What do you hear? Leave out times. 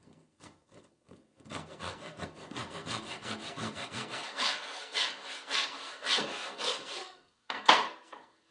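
Hand plane shaving walnut on a shooting board, in three runs of quick, even strokes with short pauses between them.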